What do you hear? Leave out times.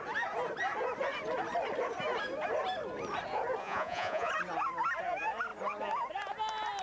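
Border collie barking rapidly and repeatedly through an agility run, mixed with a person's shouted calls.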